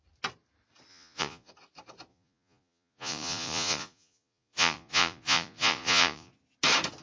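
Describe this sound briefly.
Worn ball joint of an Audi A4 B5 lower rear control arm being rocked and turned by hand.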